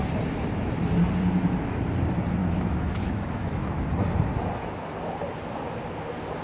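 City street traffic: a steady wash of road noise with a vehicle engine's low hum standing out for a few seconds, from about a second in.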